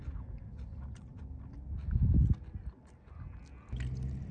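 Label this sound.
chewing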